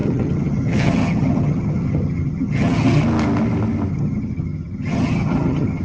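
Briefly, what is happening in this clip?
1977 Ford Thunderbird V8 running through a new true dual exhaust with Flowmaster mufflers and chrome tips.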